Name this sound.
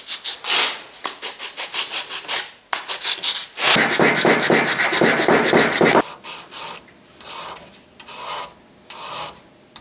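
sandpaper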